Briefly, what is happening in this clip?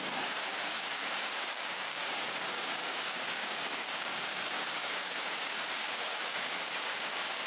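Steady rain falling on the leaves of a longan tree.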